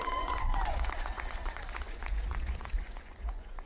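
A crowd clapping, with many separate irregular claps, over a steady low rumble. The PA echo of the last spoken word fades out in the first second.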